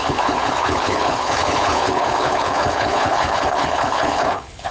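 Boar-bristle shaving brush (Semogue 830 Excelsior) whipped fast around a hand-held shaving bowl, building shaving cream into a lather: a steady, rapid swishing that stops abruptly near the end.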